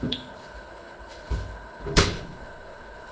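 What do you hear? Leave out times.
A few short knocks and clicks of kitchen things being handled.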